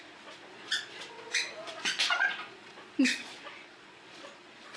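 Chicks peeping: about five short, high-pitched calls that fall in pitch, spaced roughly half a second to a second apart, over a faint steady hum.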